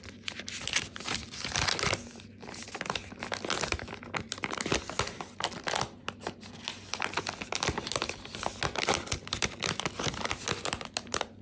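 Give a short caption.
Crinkling and tearing of a dark chocolate bar's foil-lined paper wrapper as it is handled and torn open.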